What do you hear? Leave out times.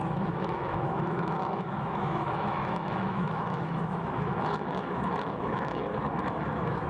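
Lockheed Martin F-35A Lightning II fighter jet's single turbofan engine, a loud, steady jet noise as the aircraft manoeuvres overhead under high g.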